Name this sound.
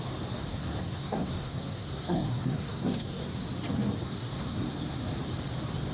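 ball feeder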